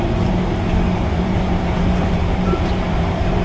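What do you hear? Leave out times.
Kawasaki C151 MRT train standing at the platform with its doors open: a steady low drone with a constant hum running through it.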